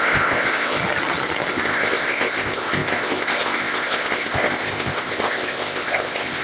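Heavy rain falling and runoff water rushing over the ground, a steady hiss throughout. A low steady hum joins near the end.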